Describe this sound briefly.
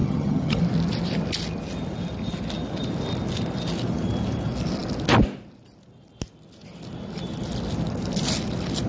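Shiny metallic gift wrap crinkling and rustling as it is handled and torn open, with scattered crackles.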